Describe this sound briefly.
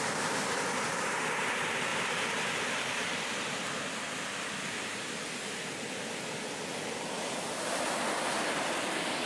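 Atlantic Ocean surf breaking on a sand beach: a continuous wash of water that swells each time a wave breaks and runs up the sand.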